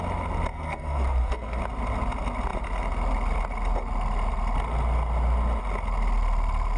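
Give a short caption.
Racing kart engine running steadily at speed, recorded from an onboard camera.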